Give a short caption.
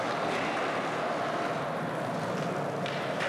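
Skateboard wheels rolling on a concrete parking-garage floor, with a few hard thuds of the board hitting the ground.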